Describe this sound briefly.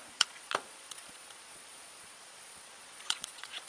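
Playing cards being dealt and laid down on a table, heard as short sharp clicks.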